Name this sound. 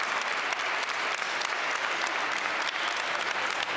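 applause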